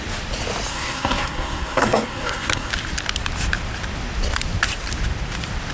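Handling noise: a knock about one and a half seconds in as the plastic drone is set down on the wooden table, then scattered light clicks and rustling as a small paper packet is handled, over a low wind rumble on the microphone.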